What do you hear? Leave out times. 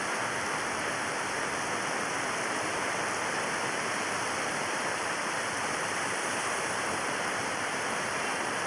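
Heavy downpour on a flooded street.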